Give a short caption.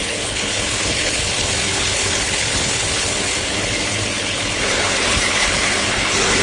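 Steady running of a motor-driven machine in an aluminium-casting workshop, with a low hum under a noisy rush. Its level jumps abruptly several times.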